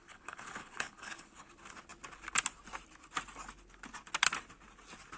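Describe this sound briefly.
Cardboard box and clear plastic packaging being handled and opened: crinkling, rustling plastic with scattered sharp clicks and taps.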